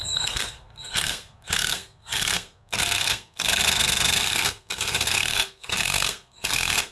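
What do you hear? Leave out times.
Cordless impact driver run in repeated trigger bursts on the bolts of a 1985 Honda ATC 125M's centrifugal clutch.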